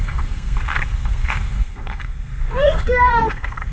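A young child's high-pitched voice calls out briefly about three seconds in, rising and then holding its pitch. Under it runs a steady low rumble of wind on the microphone.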